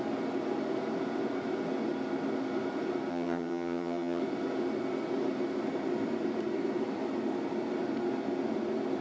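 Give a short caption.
Steady electric hum and whir of a Centram low-floor tram's onboard equipment heard inside the driver's cab, several steady tones over an even fan-like noise with no change in pitch.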